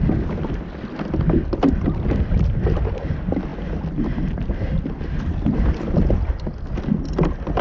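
Wind buffeting the microphone with a steady low rumble, over choppy water slapping against a plastic kayak hull, with irregular small knocks and splashes throughout.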